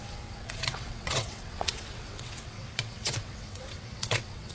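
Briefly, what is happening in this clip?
Irregular light clicks and knocks of handwork with building materials.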